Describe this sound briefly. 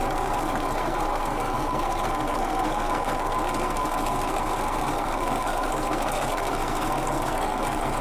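Bernina domestic sewing machine running steadily at an even speed, its needle stitching continuously through a layered quilt block during machine quilting.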